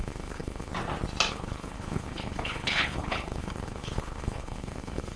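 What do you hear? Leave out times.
A few light clinks of china teacups and a teapot being handled, over a steady low hum.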